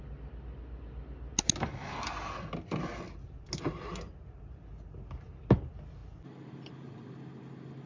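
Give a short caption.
Small kitchen handling sounds.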